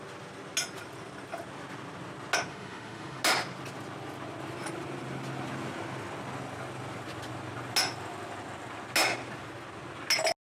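A steel hammer head on its wooden handle knocked against an iron anvil to seat the head on the handle: about seven sharp metallic knocks, each with a brief ring, at uneven gaps of one to four seconds. Near the end these give way abruptly to the loud, steady rushing of an angle grinder sanding the wooden handle.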